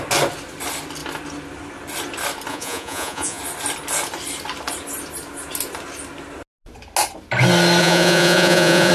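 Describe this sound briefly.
Post-bed sewing machine stitching leather in short runs.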